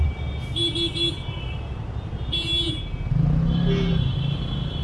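Slow city traffic with vehicle horns: a quick triple honk about a second in, then a single short honk, over the steady rumble of idling and creeping engines. Near the end an engine's pitch rises and falls briefly as it revs.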